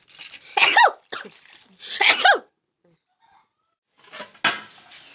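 Two loud sneezes about a second apart, each a sudden burst that falls away in pitch, then a single sharp metal clank near the end.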